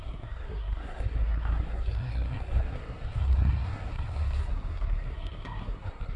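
Low rumbling noise, strongest about two and a half to three and a half seconds in, with a few faint high tones near the end.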